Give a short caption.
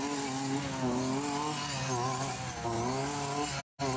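Petrol string trimmer (brush cutter) running at high revs while cutting roadside grass and weeds.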